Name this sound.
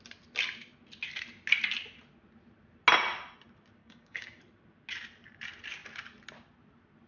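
kitchen sink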